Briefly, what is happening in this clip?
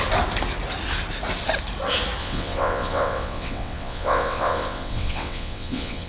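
Harlequin Great Dane giving several short play barks and yelps while wrestling.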